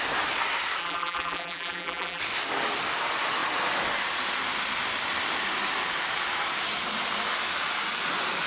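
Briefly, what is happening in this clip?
High-pressure water jet from an Akron severe duty monitor hissing steadily and splashing against a bulldozer's steel tracks as it washes off mud.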